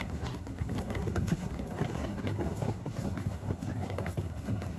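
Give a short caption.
Footsteps of several people walking on a paved path, with the small wheels of a rolling suitcase rattling and rumbling over the paving: a dense, uneven patter of clicks over a low rumble.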